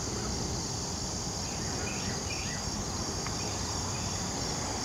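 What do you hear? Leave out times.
Insect chorus: a steady high-pitched drone over a low background hiss.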